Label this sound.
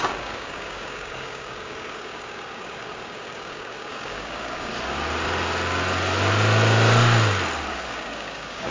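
car engine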